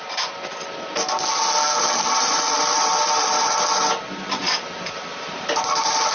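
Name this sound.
MIG welder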